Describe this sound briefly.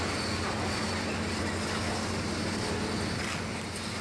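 Freight train cars, autoracks among them, rolling past on the rails with a continuous wheel rumble and occasional clicks, over a steady low hum.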